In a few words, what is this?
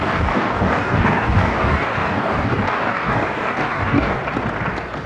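applause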